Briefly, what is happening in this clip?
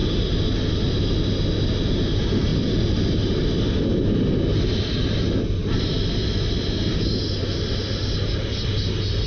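Vacuum cleaner motor running steadily, air rushing through its hose and crevice nozzle, with a high whine over the rush, as the nozzle is worked over a spray paint gun to clean it.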